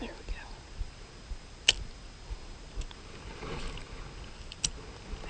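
Casting with a spinning rod and reel. Two sharp clicks about three seconds apart, the first the louder, fit the reel's bail being flipped open and snapped shut around the cast. A short soft swish falls between the clicks, over low handling rumble on the chest-mounted microphone.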